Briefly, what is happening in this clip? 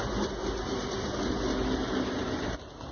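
HO scale model train running along the track: a steady whirring rumble from the locomotive and wheels.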